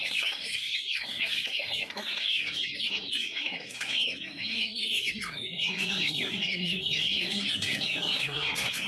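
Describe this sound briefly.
A crowd of young kampung chickens peeping and chirping without a break while they feed.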